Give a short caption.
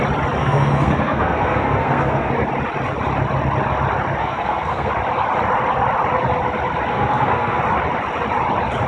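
A vehicle engine idling steadily.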